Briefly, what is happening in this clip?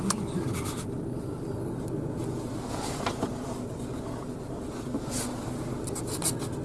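Handling noise: the camera rubbing and scraping against cloth and paper as it is moved about, with a few sharp clicks, over a steady low hum.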